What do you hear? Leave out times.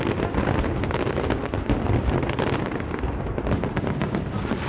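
Aerial fireworks shells bursting in a dense, continuous barrage of bangs and crackles.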